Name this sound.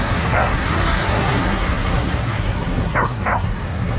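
surf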